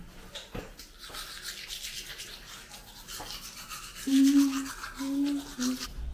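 Manual toothbrush scrubbing teeth, a soft irregular brushing, then three short hummed voice notes through a mouthful of toothbrush a little past the middle.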